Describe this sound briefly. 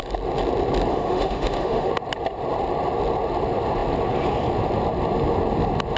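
Wind rushing over a bicycle-mounted camera's microphone while riding, a loud steady rumble with a few knocks from road bumps early on. Just before the sound cuts off, a short pitched tone sounds as a minibus draws alongside.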